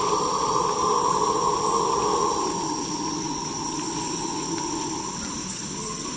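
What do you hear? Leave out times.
Amazon rainforest insect chorus.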